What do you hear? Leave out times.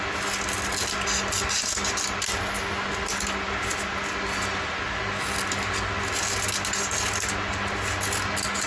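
Small scissors fussy-cutting around a printed paper image: faint, irregular snips and paper rustling over a low steady hum.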